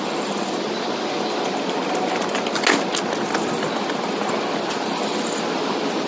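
A single sharp bang about two and a half seconds in, from an item being loaded onto the back of a pickup truck, over a faint steady background hiss.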